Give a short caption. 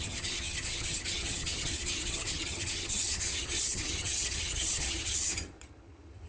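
Steel blade of a single-bevel knife rubbed back and forth on a wet whetstone in quick, even, rasping strokes, grinding the bevel side to raise a burr.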